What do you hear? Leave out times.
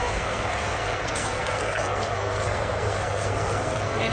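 Two women talking quietly outdoors over a steady low hum, with a few faint light clicks and rustles.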